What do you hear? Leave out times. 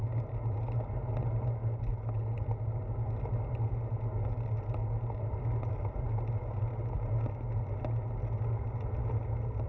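Steady low rumble of a bicycle rolling over pavement, heard through a handlebar-mounted GoPro in its housing: tyre and road vibration carried up the handlebar, with small scattered clicks and rattles over bumps.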